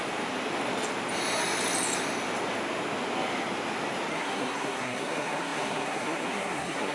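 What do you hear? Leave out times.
Steady noise of a Tokyo Metro 16000 series electric train standing at a station platform.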